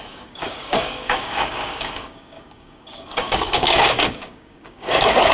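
Sharp DV-NC65's VHS deck mechanism unloading: motor whirring with gears and guide arms clicking and clunking as the tape-guide poles pull back, in three short spells.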